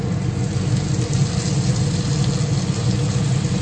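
Onions and freshly added ginger-garlic paste frying in hot oil in a pan, a steady sizzle.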